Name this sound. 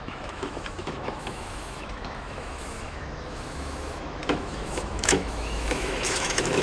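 pouring water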